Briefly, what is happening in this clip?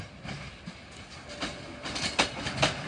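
KAI inspection railcar approaching and passing close by over station points and rail joints: wheel clicks that come faster and louder as it nears, over a steady low engine rumble.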